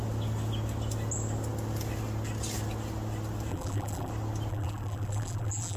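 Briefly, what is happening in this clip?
A steady low hum, with faint scattered rustles and clicks of a gray squirrel foraging in dry leaf litter and a few short, high chirps.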